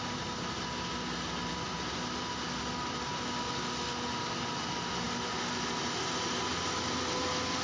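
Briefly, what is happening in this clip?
Alsthom diesel-electric locomotive No. 4107, fitted with a Caterpillar engine, pulls a passenger train out of the station under power. Its engine drone.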